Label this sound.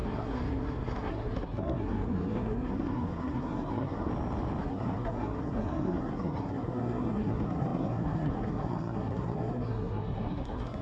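truck engine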